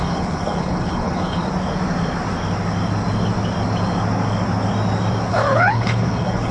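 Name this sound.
cat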